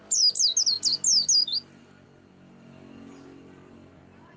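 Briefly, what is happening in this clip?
White-eye (pleci) singing vigorously: six bursts of rapid, high-pitched trilling made of fast falling notes.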